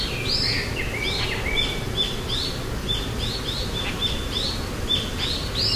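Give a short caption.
Many birds chirping in a busy chorus of short, quick, high calls that overlap one another.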